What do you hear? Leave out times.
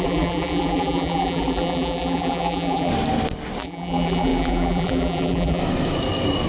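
Tokyo Metro Tozai Line electric train heard from inside the car as it brakes into a station: a whine that falls in pitch as the train slows, over the running noise of wheels on rail.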